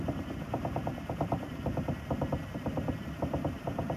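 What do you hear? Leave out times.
Ashford e-Spinner electric spinning wheel running steadily, its small motor turning the flyer and bobbin with a faint, even whir.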